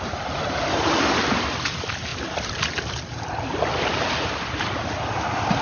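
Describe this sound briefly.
Small waves on a calm sea lapping and washing up onto a sandy beach. The wash swells and fades several times.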